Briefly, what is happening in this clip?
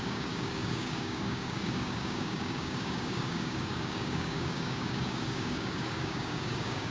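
Corn flakes processing machinery running.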